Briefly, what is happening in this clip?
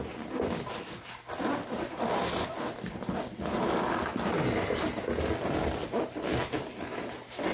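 A seat cover being stretched and worked by hand over a truck seat's foam and frame: irregular rustling, scuffing and rubbing of the cover material.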